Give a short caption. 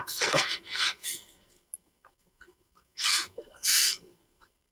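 Pen strokes scratching on sketchbook paper: short hissing strokes in three clusters.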